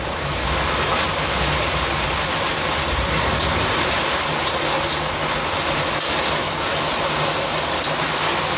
koeln, rain in cullis - koeln, hail on roof-light
hail during a thunderstorm.
recorded june 22nd, 2008.
project: "hasenbrot - a private sound diary"
Cologne, Germany